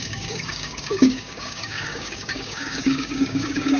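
Water running from a tap into a small terracotta clay pot, with a brief knock about a second in and a steady tone joining about three seconds in.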